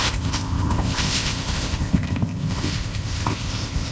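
Steady low hum in a parked car's cabin, with soft rustling of a paper takeout bag as a burger is handled.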